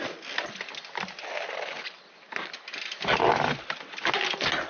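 Mountain bike being worked over steep rocky steps: irregular knocks and scrapes of tyres and frame on rock, loudest a little after halfway, with a few sharp knocks near the end.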